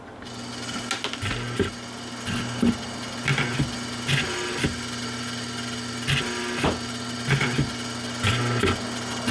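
Vintage Rittenhouse 8-note door chime base running on power. Its drum motor hums steadily from about half a second in, and the solenoid plungers click in an uneven series as the turning drum's tabs close each switch in turn.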